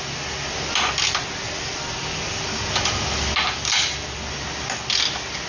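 A handful of short, irregularly spaced metallic clicks and clunks from hand tools and parts being worked in a car's engine bay while it is checked for loose components, over a steady low shop hum.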